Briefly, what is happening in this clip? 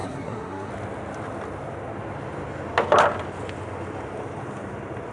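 Hands handling a thin plastic cup of soil holding an acacia seedling.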